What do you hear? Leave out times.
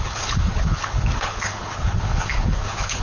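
Close-up sounds of a person eating from a bowl held at the mouth: scattered short mouth clicks and smacks over an uneven low rumble.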